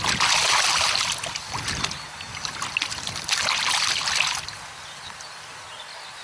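A hooked small catfish thrashing at the water's surface beside the boat, splashing in two bursts about a second long each, one near the start and one about three and a half seconds in.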